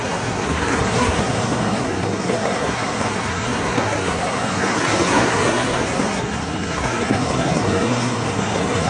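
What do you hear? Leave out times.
Small Adriatic Sea waves washing over a low rocky shore.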